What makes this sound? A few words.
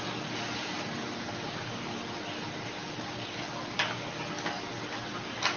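fan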